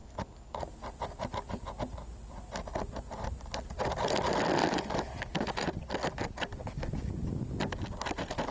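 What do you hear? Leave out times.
Close rubbing and rustling on the microphone with rapid irregular clicks, as a dog pushes up against the camera.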